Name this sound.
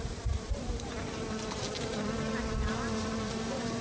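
bee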